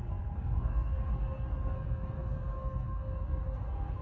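Dubai Metro train running, heard from inside the car: a steady low rumble with a faint steady whine that comes in about a second in.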